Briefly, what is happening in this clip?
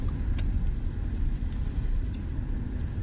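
Steady low rumble of a car driving along a road, heard from inside the cabin: engine, tyre and wind noise, with a few faint clicks.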